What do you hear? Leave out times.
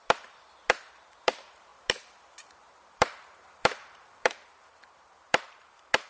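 A Richard Kapeller / Joe Vogel survival knife chopping into a notch in a dry log.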